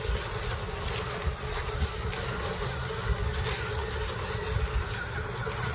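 Small electric motors and geared drivetrains of two radio-controlled crawler trucks whining as they creep over gravel, the pitch wavering slightly with the throttle, with small stones crunching under the tyres.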